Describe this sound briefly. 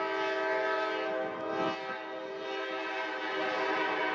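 Norfolk Southern GE B32-8 diesel locomotive 536 sounding its multi-note air horn in long blasts as it approaches.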